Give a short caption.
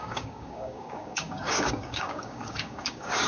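Close-miked eating sounds of a man eating fish curry by hand: many short wet clicks and smacks from licking sauce off his fingers and from biting and chewing pieces of fish.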